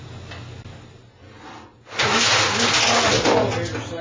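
A power tool running loudly for about a second and a half, starting about two seconds in, as nuts and bolts are run onto the flange of a shot blast machine's elevator head section.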